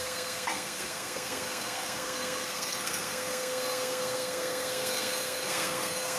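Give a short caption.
Vacuum cleaner running steadily, a constant whine over the rush of air through its hose as the nozzle is worked along a window's metal grille.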